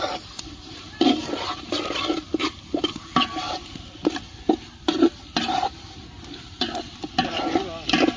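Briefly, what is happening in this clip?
A long metal spatula stirring and scraping chicken pieces and onions frying in an aluminium pot, over a steady low sizzle.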